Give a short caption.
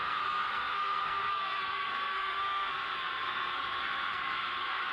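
Syma X8W quadcopter's motors and propellers buzzing steadily, picked up close by a camera mounted on the drone.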